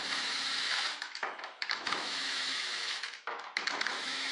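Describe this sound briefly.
Cordless drill/driver turning the screws along the edge of a panel.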